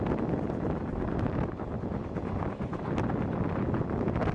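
Heavy wind buffeting on the microphone at the open carriage window of a moving steam train, over the train's running noise, with a few sharp clicks.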